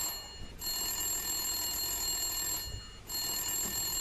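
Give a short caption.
Mobile phone ringing.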